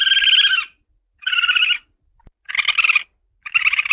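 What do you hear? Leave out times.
Asian palm civet calls, played as a hunting lure.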